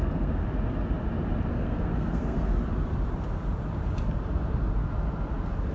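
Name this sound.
car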